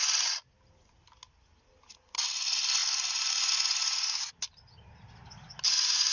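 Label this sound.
hedge trimmer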